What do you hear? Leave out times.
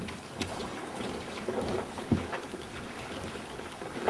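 Water washing and trickling along the stern of a sailboat sailing downwind at about three knots, rising and falling in surges with the swell. Occasional short sharp knocks are heard through it.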